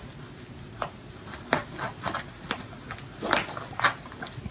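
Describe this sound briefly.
Two cats playing with a fabric kicker toy: faint scattered clicks, scratches and rustles as they paw, kick and bite it on a tiled floor, in quick clusters with quieter gaps between.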